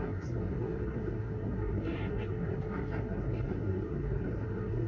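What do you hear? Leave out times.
Steady, loud cabin noise of a jet airliner in flight: the even rush of engines and airflow with a constant hum. Faint, indistinct passenger voices come and go throughout.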